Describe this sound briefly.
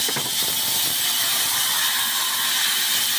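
Sawmill band saw running with a steady high whine while its blade cuts through a raw log fed by hand.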